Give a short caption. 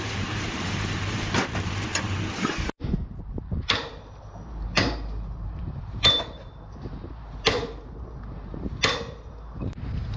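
Diesel engine of a John Deere 310K backhoe loader running steadily.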